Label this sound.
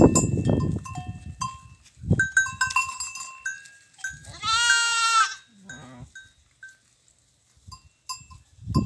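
goat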